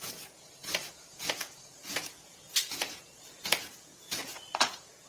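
Knife cutting thick slices from a raw green plantain, each stroke ending in a sharp tap on a plastic cutting board, about one cut every half second or so.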